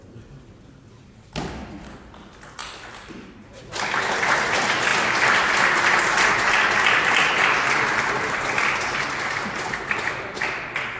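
A few sharp table tennis ball strikes in a short rally, then spectators clapping from about four seconds in, the applause fading near the end.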